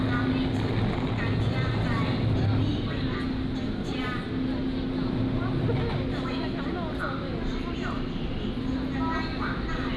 Xinying Station, 台南市新營區 - Walk at the station
Walk at the station, From the station hall, Through the underground road, To the station platform, Station information broadcast.